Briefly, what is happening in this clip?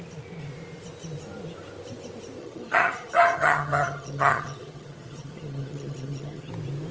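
Belgian Malinois puppy barking in short yaps.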